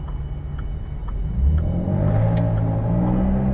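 Car engine heard from inside the cabin, picking up speed through a turn, rising in pitch and loudness from about two seconds in. A turn signal ticks faintly about twice a second underneath.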